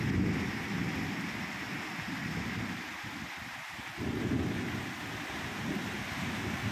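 Rain falling steadily during a Kalbaishakhi (nor'wester) thunderstorm, with low rolling thunder. The thunder swells about half a second in and again around four and a half seconds in.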